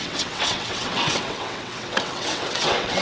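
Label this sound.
whisk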